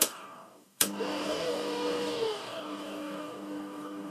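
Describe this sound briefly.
Small metal lathe's motor drive running with a steady whine.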